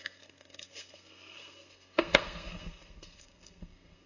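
Thin clear plastic lid on a tray of raw honeycomb being pressed shut, clicking and crackling. A cluster of sharp snaps a little past two seconds in is the loudest part, with small taps and rubs around it.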